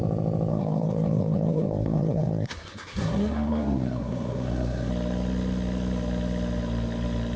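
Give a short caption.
Car exhausts heard at the tailpipe, one after another with abrupt cuts. Each engine alternates between idling and short revs whose pitch rises and falls, repeated several times in a row.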